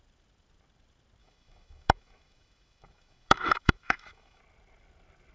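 Sharp knocks of a GoPro Hero 3's waterproof housing striking rocks on the lake bottom, heard from inside the housing underwater: one knock about two seconds in, then a quick cluster of four or five about a second later.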